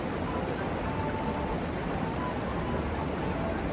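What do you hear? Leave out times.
Shallow river water rushing steadily over rocks, an even hiss.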